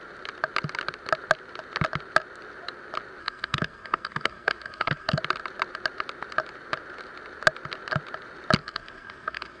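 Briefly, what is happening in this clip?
Heavy rain falling on the water and striking the wooden outrigger boat and the camera: a steady hiss with a dense, irregular scatter of sharp drop hits.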